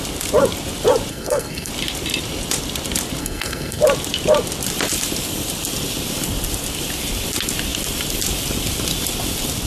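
Charcoal fire under a barbecue grill crackling, with irregular sharp pops over a faint hiss; the loudest pop comes about three and a half seconds in. Short repeated animal calls, about two a second, sound in the first second and a half and again around four seconds.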